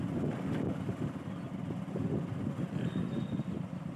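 Motorcycle engine running on the move, with wind buffeting the microphone.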